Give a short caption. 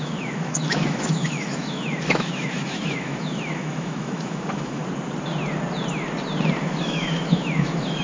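Northern cardinal singing phrases of quick down-slurred whistled notes, with a few sharp clicks among them over a low steady background hum.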